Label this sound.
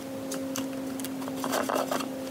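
handling clicks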